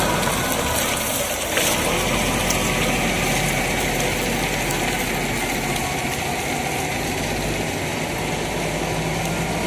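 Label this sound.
truck engine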